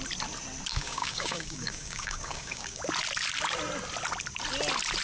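Footsteps squelching and sloshing through soft wet mud and shallow water, with splashier steps about three seconds in and again near the end.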